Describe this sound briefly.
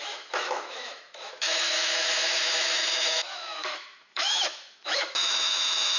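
Cordless drill boring holes into hardwood pallet boards: long steady runs of the motor broken by short stop-start trigger bursts.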